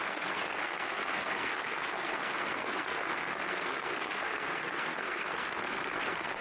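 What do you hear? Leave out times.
Audience applauding.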